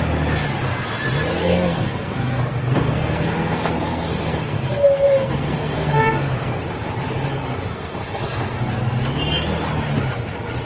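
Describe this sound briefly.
Congested city road traffic heard from a motorbike.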